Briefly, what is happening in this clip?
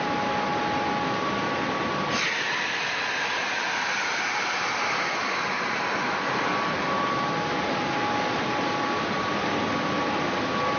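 Ceramic disc vacuum filter installation running: a loud, steady machine noise with two steady whining tones.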